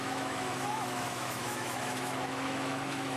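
Water cannon truck's engine running in a steady low hum under the loud, even hiss of its water jet, with people shouting in the crowd. The sound cuts off abruptly just before the end.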